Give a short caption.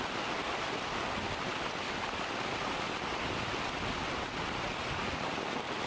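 Floodwater rushing in a swollen torrent, a loud, steady wash of water noise.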